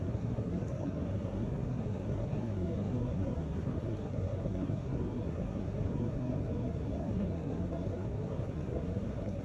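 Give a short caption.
Steady cabin noise inside an Airbus A320 descending on approach to land: a constant low rumble of engines and airflow with a faint steady hum.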